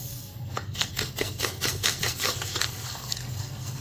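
Sugar poured into a bowl of beaten egg and milk, then a metal spoon stirring the mixture, clicking quickly and repeatedly against the bowl, over a steady low hum.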